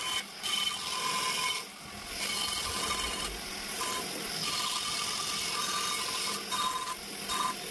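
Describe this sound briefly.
Long-shank die grinder running at high speed with a steady whine as it grinds the aluminium walls of an RB26 cylinder head's exhaust port.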